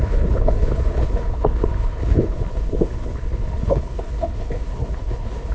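Muffled underwater sound picked up by a camera held beneath the surface: a steady low rumble of moving water with scattered small pops and knocks, several each second or so.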